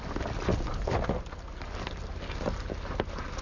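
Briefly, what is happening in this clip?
Land Rover Discovery creeping down a steep, muddy, rocky slope on hill descent control: its tyres crunch and click irregularly over loose stones, over a steady low rumble.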